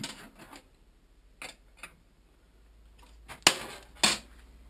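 Abrasive sanding belt being turned by hand over the rollers of a homemade belt grinder, with the motor not running: scattered short rustles and light knocks, the loudest a brief scrape about three-quarters of the way through.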